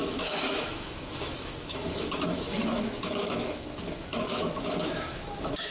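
Steel spatula pressing and scraping a paratha on a tawa as it roasts: repeated clicks and scrapes of metal on the griddle.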